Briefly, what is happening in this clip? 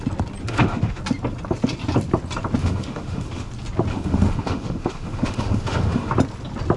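Wooden farm wagon pulled by a team of two horses over a rough woodland track: a continuous clatter and rumble of the wagon body and wheels, with irregular knocks and the horses' hoofbeats.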